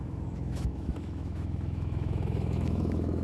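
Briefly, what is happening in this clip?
Low wind rumble on a phone's microphone while cycling, mixed with a car engine running close by.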